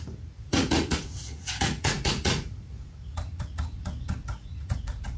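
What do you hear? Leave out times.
Stiff stencil brush pounced up and down through a stencil onto a painted board.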